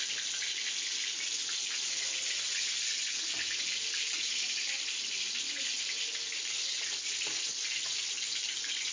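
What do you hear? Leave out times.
Batter-marinated fish frying in hot oil in a pan.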